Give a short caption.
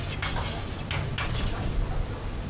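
Chalk writing on a blackboard.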